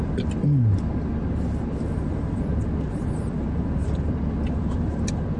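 Steady low rumble of a car's interior. A short falling voice sound comes just under a second in, and a few faint clicks are heard.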